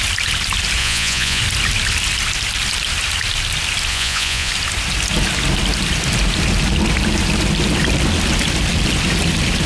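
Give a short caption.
Gentle rain falling on a lake, with a steady hiss and many fine drop ticks.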